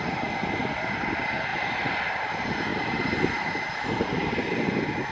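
Saab Gripen F-39 jet fighter's General Electric F414 turbofan running at taxi power as the jet rolls along the runway: a steady jet roar with a thin high whine held throughout and an uneven low rumble underneath.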